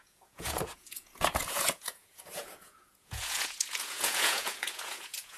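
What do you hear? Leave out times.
Plastic packaging being crinkled and handled in irregular bursts of rustling and crackling.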